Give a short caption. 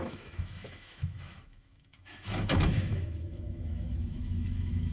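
Old Leuthold passenger lift: a few small clicks and knocks.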